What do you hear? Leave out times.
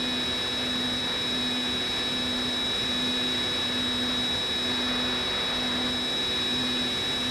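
Motor and propeller of an FPV model aircraft running steadily in flight, picked up by its onboard camera, over a constant rush of air. A steady high whine runs above a lower tone that beats evenly.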